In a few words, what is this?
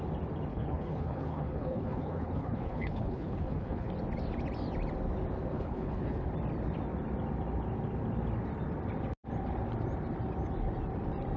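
ambient rumble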